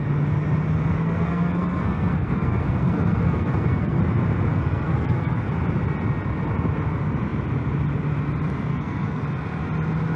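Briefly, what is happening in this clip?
Motorcycle engine running under way at road speed, its pitch stepping up and down a little several times with the throttle, over a steady rush of wind.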